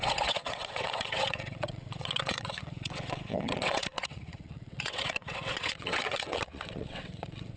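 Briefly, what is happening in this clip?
A downed Kawasaki dirt bike's engine running at idle, a steady low hum, under constant crackling and scraping of brush and branches against the helmet camera as the rider thrashes through the bushes.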